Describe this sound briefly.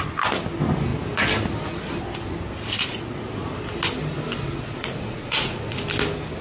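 Small plastic toy candy containers handled and opened over a glass bowl: scattered sharp clicks and taps, with a few short rustles.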